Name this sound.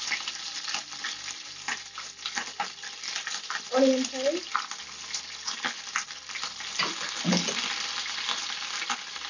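frying food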